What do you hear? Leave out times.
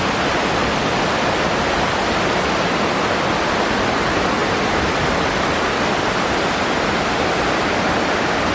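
Small waterfall and stream rushing and splashing down over layered rock slabs: a steady, loud rushing noise of running water.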